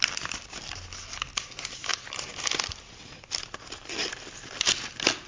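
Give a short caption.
Packaging of a smartwatch being handled and opened by hand: a cardboard box and its contents rustling, crinkling and scraping with scattered clicks.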